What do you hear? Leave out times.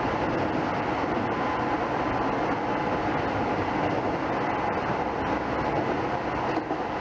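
Keisei 3500-series electric commuter train running at speed, heard from inside the passenger car: a steady rolling roar of wheels on rail with a faint high whine.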